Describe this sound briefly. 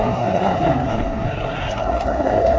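RC4WD Trail Finder scale crawler driving through a shallow puddle: a steady electric motor and gear whine with water splashing. It grows louder as the truck comes up to and passes close by.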